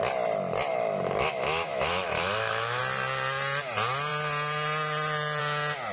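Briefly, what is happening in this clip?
Small Maestro two-stroke chainsaw at full throttle ripping lengthwise through a lamtoro (leucaena) log.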